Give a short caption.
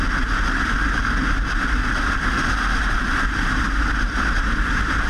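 Steady wind and road noise of riding a bicycle: an even rushing with a deep low rumble that neither rises nor falls.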